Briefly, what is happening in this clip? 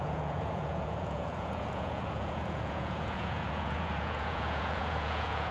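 Four Allison T56 turboprop engines of an LC-130 Hercules at full takeoff power: a loud, steady propeller drone with a deep hum, the aircraft rolling on its skis down the snow runway toward the listener.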